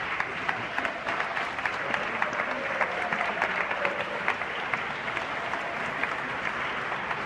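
Audience applauding, the clapping swelling up a moment in and then holding steady.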